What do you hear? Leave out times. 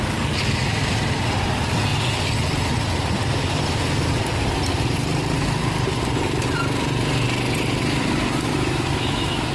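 A steady low rumble, with a few faint light clicks and clinks scattered through it.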